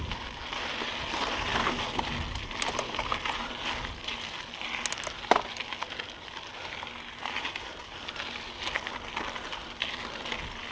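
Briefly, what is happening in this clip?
Mountain bike rolling along a dirt singletrack: tyre noise on the dirt with the bike's parts rattling and an occasional sharp click or knock.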